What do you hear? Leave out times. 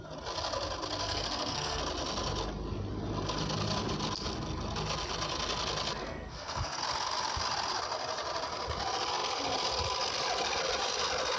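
Homemade 1/10-scale RC dump truck's small electric motor and gearbox whirring steadily as it drives over gravel and stones, dropping away briefly a few times.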